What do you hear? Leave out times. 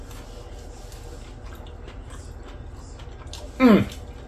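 A person chewing a mouthful of breaded, cream-cheese-stuffed jalapeño popper: faint small crunches and clicks over a low steady hum.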